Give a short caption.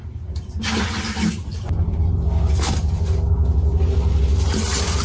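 Water splashing and sloshing in a toilet bowl as it is scooped out by hand.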